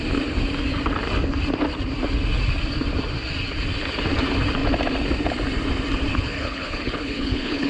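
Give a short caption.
Mountain bike riding downhill on a dirt trail.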